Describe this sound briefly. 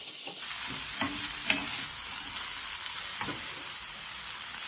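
Chopped spinach, onions and carrots sizzling in oil in a frying pan while being stirred with a wooden spatula.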